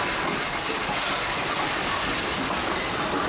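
Steam traction engine running past at walking pace on a road: a steady mechanical clatter with sharp knocks now and then.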